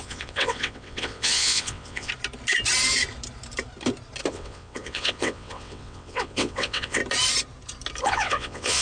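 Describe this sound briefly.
Bench grinder being shifted and nudged by hand on a shelf board: scattered knocks, clicks and rattles, with a few short scraping slides.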